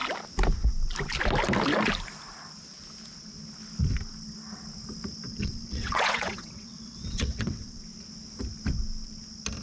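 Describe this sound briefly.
Water splashing in irregular bursts.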